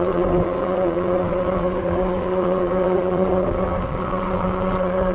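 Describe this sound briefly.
Zugo electric bike's motor whining at a steady pitch while riding, over a steady rushing noise.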